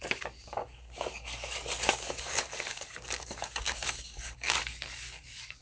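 Paper pages and tucked paper inserts of a handmade junk journal rustling and crinkling as they are handled and turned, a run of small irregular scrapes and crackles with a few louder rustles.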